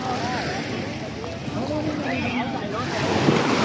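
Lakeside beach ambience: scattered voices of people in and around the water chattering over a steady wash of noise. Near the end a louder rush of noise swells.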